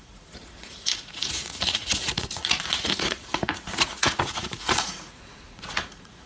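Paper and packaging from an LED strip light kit box being handled: a run of sharp rustles and crinkles lasting about four seconds, then a single click near the end.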